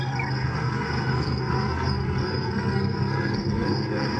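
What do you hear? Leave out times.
Steady road and engine noise of a moving car heard from inside the cabin, with a steady high whine over it.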